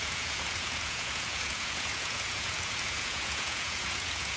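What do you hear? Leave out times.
HO scale model freight train rolling past: a steady rushing clatter of the many small wheels of covered hopper cars on the track.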